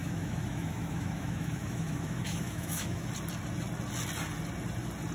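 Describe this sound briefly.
A steady low motor hum runs under shrimp simmering in broth in a frying pan.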